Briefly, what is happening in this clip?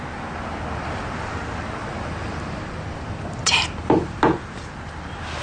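Knocking on a door.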